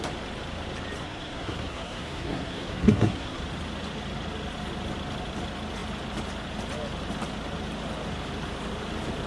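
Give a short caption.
A vehicle engine running steadily under constant street noise, with faint voices.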